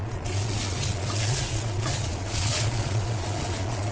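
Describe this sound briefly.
Close mouth sounds of chewing a soft cream bun.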